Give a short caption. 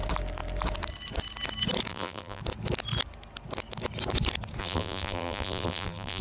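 A car running with a steady low rumble.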